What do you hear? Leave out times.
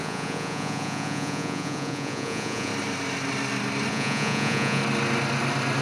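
Gravely ZT1540 zero-turn mower's 15-horsepower engine running steadily as the mower drives across the lawn.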